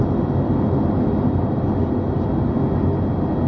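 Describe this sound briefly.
Steady jet airliner cabin noise in flight during the descent: an even rush of airflow and engine drone, with a few faint steady tones above it.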